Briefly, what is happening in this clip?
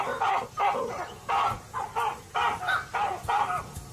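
Baboon troop calling in alarm at a leopard.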